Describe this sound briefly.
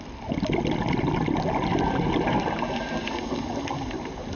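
Underwater recording.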